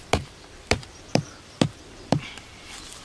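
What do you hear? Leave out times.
Dry grass and leaves rustling and scraping as ground is cleared by hand.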